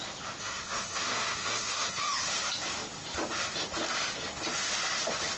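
Small craft iron sliding back and forth over cotton patchwork on a padded pressing board: faint, irregular rubbing and fabric rustling, with a soft knock near the end as the iron is stood on its heel.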